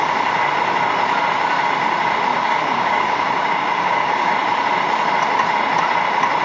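Radio-controlled model tow truck driving slowly with a red model truck in tow: a steady motor whine with a constant pitch, over a dense background hum.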